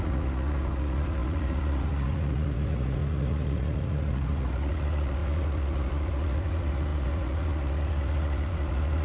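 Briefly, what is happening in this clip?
UTB 445 tractor's diesel engine running steadily, heard from inside its cab, with its pitch shifting slightly a few times.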